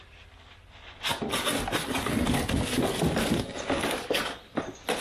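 A long cardboard box and its packing rustling, scraping and knocking as a curved LED light bar is slid out of it. It starts after about a second of near quiet, with a louder knock near the end.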